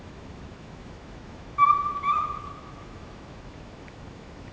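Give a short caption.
Hunting hounds baying on a deer drive.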